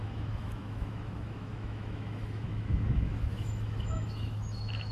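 Steady low outdoor background hum, with a brief low rumble about three seconds in and a few faint high chirps near the end.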